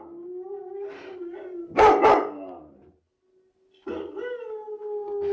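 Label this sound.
dog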